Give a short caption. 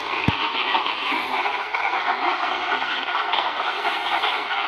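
Eton Traveller III portable radio's speaker playing weak AM reception on 870 kHz: a steady wash of static and noise with faint wavering whistles of interfering stations. The station audio is mostly buried.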